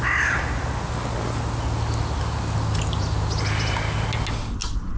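A float fishing rod and reel being cast out and handled: a few sharp clicks from the reel and rod near the end, over a steady low background rumble.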